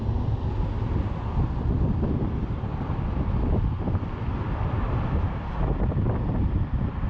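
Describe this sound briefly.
Wind buffeting the microphone of a Teverun Fighter Supreme 7260R electric scooter riding along a road, with car traffic alongside.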